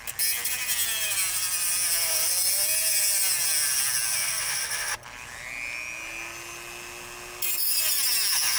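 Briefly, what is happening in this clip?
Dremel rotary tool cutting through a metal swage clamp on a CV joint boot. The motor whines between three spells of harsh grinding as the wheel bites the clamp.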